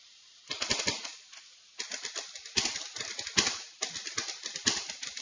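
Typing on a computer keyboard: quick runs of key clicks in bursts, starting about half a second in.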